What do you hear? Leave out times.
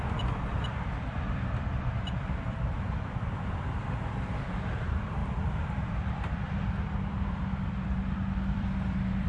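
Road traffic.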